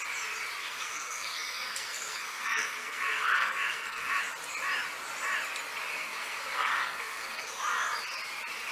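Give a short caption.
Outdoor ambience with birds calling.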